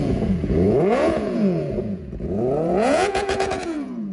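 Motorcycle engine revved twice, its pitch climbing and dropping each time, with a quick run of crackles at the top of the second rev.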